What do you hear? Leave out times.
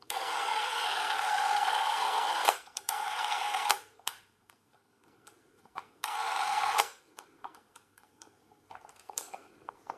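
Bauer C 6 makro Super 8 camera's motor and film transport running in three short bursts.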